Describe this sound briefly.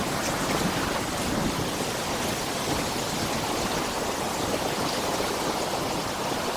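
Sea surf: waves breaking and washing over a rocky shore, a continuous rushing that swells and ebbs.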